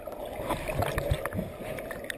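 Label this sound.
underwater water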